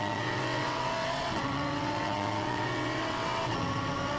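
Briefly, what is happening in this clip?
Lamborghini Huracán GT3 race car's V10 engine heard from inside the cockpit at speed on track, the pitch climbing through the revs and dropping sharply at each gear change, with longer falls in pitch where it slows.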